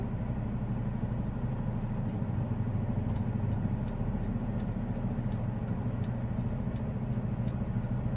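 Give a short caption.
Semi truck's diesel engine running steadily as the truck drives slowly, heard inside the cab.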